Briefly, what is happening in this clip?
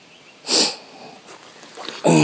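A man's voice without words.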